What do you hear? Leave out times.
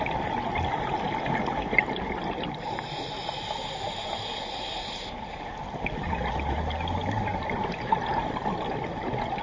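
Underwater recording from a scuba diver's camera.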